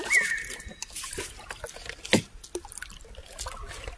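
Water dripping and trickling in a small wooden boat, with scattered light clicks and knocks as things in the bottom of the boat are handled.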